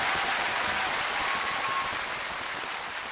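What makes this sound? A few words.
applause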